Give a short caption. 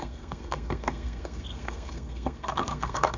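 Irregular light clicks and taps of small plastic snack containers and their snap-on lids knocking against a plastic tray as an owl monkey pries a lid off one container.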